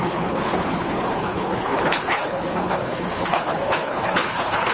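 Doosan DX380LC tracked excavator's diesel engine running with a steady hum, with scattered knocks and clanks, most of them from about two seconds in.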